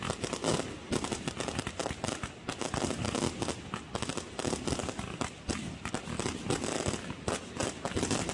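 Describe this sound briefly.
Fireworks going off in quick succession: a rapid, continuous run of bangs and crackles from aerial bursts.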